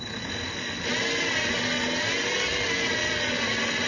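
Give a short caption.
Cordless battery drill spinning a coil former, winding enamelled copper wire into a passive crossover inductor.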